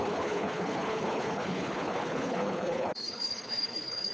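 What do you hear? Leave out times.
Docklands Light Railway train pulling away: rolling noise with the traction motors' whine rising steadily in pitch.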